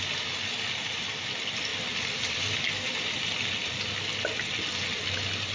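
Yogurt-marinated beef slices frying in oil in a nonstick wok over a low flame: a steady sizzle with a few faint pops.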